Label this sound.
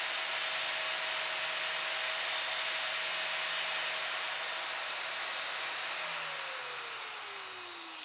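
angle grinder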